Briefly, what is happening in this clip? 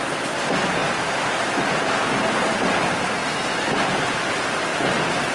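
Steady hiss of outdoor parade street noise, crowd and traffic blended together.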